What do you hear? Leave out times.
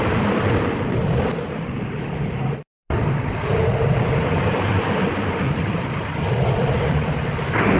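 Steady heavy-machinery noise from sulphur discharge in a ship's cargo hold: a port crane lowering its clamshell grab, and a wheel loader's diesel engine running as it pushes sulphur toward the grab.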